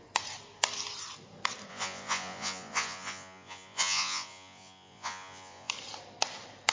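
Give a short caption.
Metal spoon stirring and working a thick mashed-potato mixture in a bowl, the spoon knocking and scraping against the bowl in quick, irregular clicks.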